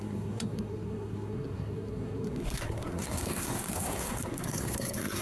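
A hooked bass breaks the surface with a sudden loud splash about two and a half seconds in, then keeps thrashing and splashing as it is reeled toward the boat. Under it runs the steady hum of the boat's electric trolling motor.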